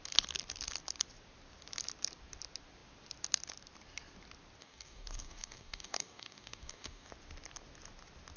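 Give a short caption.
Foil Pokémon booster-pack wrapper and trading cards being handled.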